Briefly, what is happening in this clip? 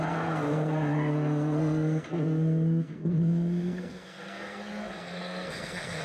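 Rally cars at speed on a stage.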